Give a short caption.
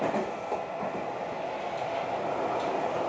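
Interior running sound of a Seibu 6000 series electric commuter train with a Mitsubishi SiC-VVVF inverter, travelling at speed. A steady hum of wheels on rail carries faint, gently drifting motor whine tones, with a few clacks over rail joints.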